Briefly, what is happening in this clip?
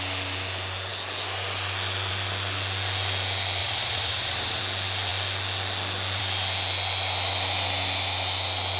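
Electric dual-action polisher running steadily on a car's painted hood. It gives a constant high-pitched whine over a low hum, with no change in speed.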